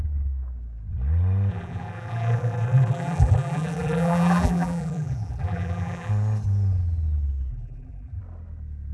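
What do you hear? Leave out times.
Mitsubishi Lancer Evolution X's turbocharged 2.0-litre four-cylinder engine, tuned to about 500 hp, heard from inside the car, revving up and dropping back many times as it is driven through corners in low gears. Several long pulls climb steeply before the revs fall away sharply, with a thin whine that rises and falls with the engine.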